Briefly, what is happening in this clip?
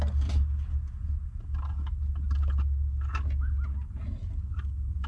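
2001 Chevy Impala's plastic fuel pump and sending unit assembly being wiggled and pulled up out of the fuel tank opening: scattered small clicks, knocks and rattles of plastic and metal. A steady low rumble runs underneath.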